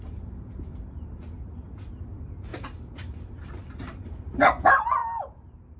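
An animal call, two loud quick calls about four and a half seconds in, the second sliding down in pitch, over faint scattered clicks and taps.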